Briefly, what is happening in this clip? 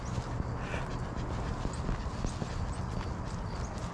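Footsteps of a person walking on a paved path: light, irregular taps and scuffs over a low steady rumble of wind or handling on the microphone.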